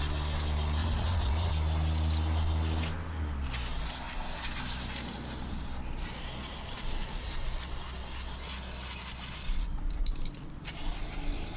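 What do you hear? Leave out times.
Aerosol carb cleaner spraying in long hissing bursts with short breaks between them, blasting brake dust off a drum-brake backing plate.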